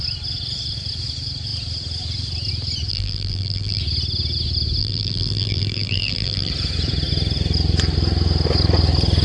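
A steady high-pitched insect drone with a faster pulsing trill just below it, over a low rumble that grows louder toward the end.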